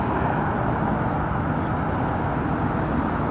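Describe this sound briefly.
Steady street ambience: traffic passing on a busy multi-lane city road, an even rush of noise with no single event standing out.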